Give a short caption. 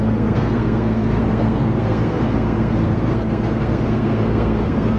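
A steady machine hum, even in level and pitch, with a low drone and a noisy hiss over it.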